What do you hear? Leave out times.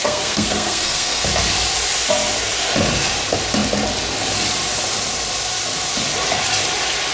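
Raw chicken pieces sizzling and frying in hot oil with ginger-garlic paste in an aluminium pot, a steady frying hiss, as the pieces go in and a wooden spoon stirs them, with scattered short knocks.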